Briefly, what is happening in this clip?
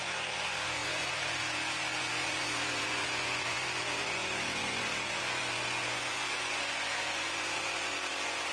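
Reciprocating saw (Sawzall) running continuously, its blade cutting through the cured fiberglass overhang along the edge of a foam-core deck panel.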